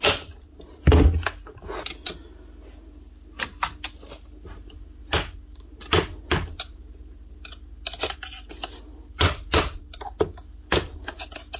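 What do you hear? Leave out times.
Scattered sharp clicks, clinks and knocks of hand tools and metal parts being handled on a workbench while the Bosch GBH 8-45 D hammer is reassembled.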